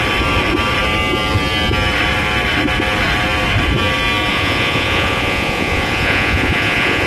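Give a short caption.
Electric shaver buzzing faintly and steadily as it is run over a beard, its pitch wavering slightly, with a few soft clicks and taps.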